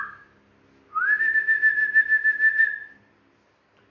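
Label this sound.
whistling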